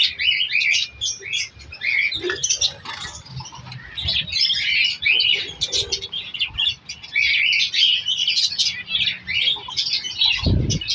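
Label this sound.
budgerigar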